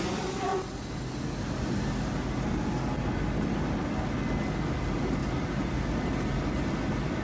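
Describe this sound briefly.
A firewood processor running, its engine and hydraulics giving a steady machine drone.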